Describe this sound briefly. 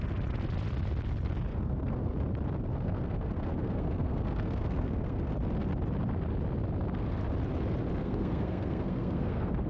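Bass boat running fast across open water: heavy wind buffeting the microphone over the steady drone of the boat.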